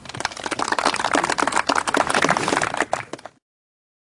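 A small outdoor audience applauding. The clapping builds over the first second and cuts off abruptly about three and a half seconds in.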